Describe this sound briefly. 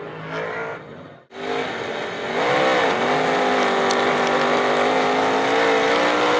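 Superstock race car's V8 engine heard from inside the cockpit, running hard and rising and falling in pitch as the driver accelerates and lifts around the dirt oval.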